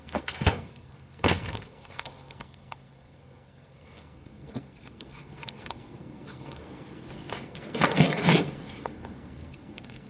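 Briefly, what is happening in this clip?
Hand work in a Suzuki Address V100 scooter's engine compartment while getting at the spark plug: irregular clinks, clicks and clatter of parts and tools, with a couple of longer scraping or rustling noises.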